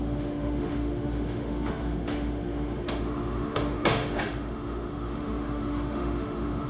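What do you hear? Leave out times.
A long-neck gas lighter clicking as it lights a gas stove burner.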